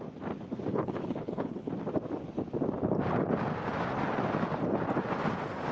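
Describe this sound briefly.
Engine of a first-generation Mazda MX-5 working under load as the car crawls over grass, mixed with wind buffeting the microphone.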